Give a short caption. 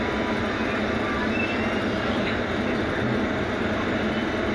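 Steady din of engines and traffic in a congested, crawling road jam: a continuous even rumble and hiss with no sudden sounds standing out.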